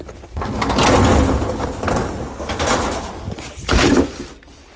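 A door sliding open with a long rattling scrape lasting about three seconds, then a single loud bang.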